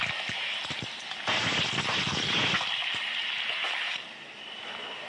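Car tyre rolling over and crushing a plastic candy tube: a dense crackling crunch full of sharp snaps, loudest in the middle, dropping to a quieter hiss near the end.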